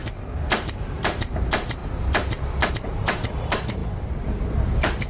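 Techno pneumatic stapler gun, air-fed from an oil-free compressor, firing staples into a wooden post: each shot a sharp double snap. About two shots a second, eight in a row, then a short pause and one more near the end.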